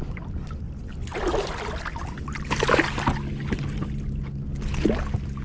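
Water splashing in three short bursts beside a kayak as a hooked smallmouth bass thrashes at the surface while it is brought to the net.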